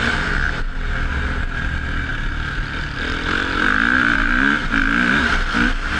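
Motocross bike engine, heard on board from the rider's helmet, revving up and down as the bike is ridden along the dirt track. From about halfway through, its pitch rises and falls repeatedly.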